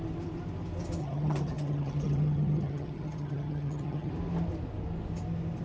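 Mercedes-Benz Citaro C2 Hybrid city bus's engine idling while stopped, a steady low hum that swells slightly at the start and again about two seconds in.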